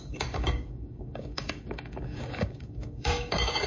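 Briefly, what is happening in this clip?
Metal spoon clinking and scraping against a glass bowl as whipped cream is scooped into a clear plastic bag, with scattered sharp clicks.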